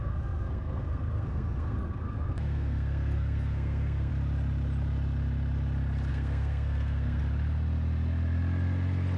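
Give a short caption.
ATV engine running steadily as the four-wheeler rides along a trail carrying a load of lime bags.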